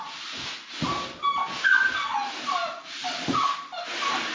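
Seven-week-old Labrador retriever puppies whining and yipping: a string of short, high cries, each falling in pitch, a few every second.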